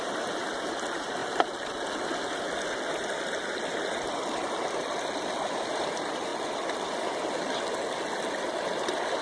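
River water running steadily over rocks in a shallow stretch, an even rushing sound, with one sharp click about one and a half seconds in.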